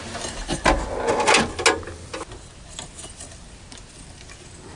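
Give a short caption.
Handling noises: scattered clicks, taps and rustles as electrical wires, a sheet-metal junction-box plate and a paper label on a cable are fingered and pulled.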